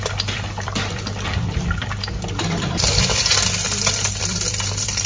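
Egg frying in a pan, with a spatula clicking and scraping against it; a loud sizzle comes in suddenly about halfway through and keeps going. A steady low hum runs underneath.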